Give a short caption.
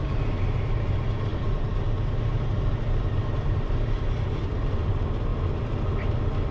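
Peterbilt dump truck's diesel engine pulling the empty truck up a gravel road, heard from inside the cab as a steady low rumble with tyre and road noise. The truck is climbing without the inter-axle lock engaged.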